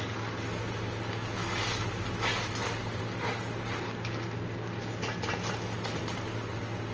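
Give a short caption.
Plastic spatula scraping and tapping against a stainless steel pan as pancake pieces are pushed and lifted, with a few sharp knocks, over a steady low hum.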